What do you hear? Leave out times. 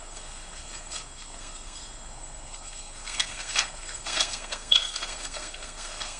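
Sheets of paper and cards rustling as they are handled and sorted, in short scattered rustles.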